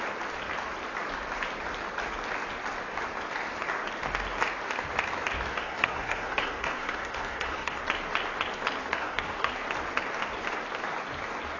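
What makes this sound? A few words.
audience applause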